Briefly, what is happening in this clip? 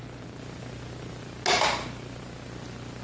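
Pulse arc jewelry welder firing one weld pulse at full power.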